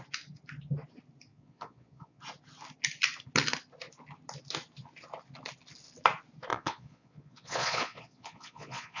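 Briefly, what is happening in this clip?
A cardboard box of hockey card packs is opened by hand and its foil packs are handled and torn open. It sounds like a run of short crinkles, rustles and rips.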